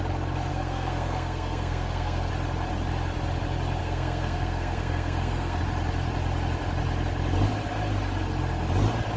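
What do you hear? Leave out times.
Stock BMW 116i F21's N13 1.6-litre turbocharged four-cylinder idling steadily through its standard exhaust, just after a cold start.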